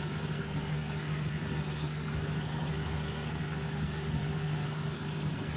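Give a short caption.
Cummins turbocharged diesel generator engine running steadily, with its turbocharger and exhaust manifold glowing red hot.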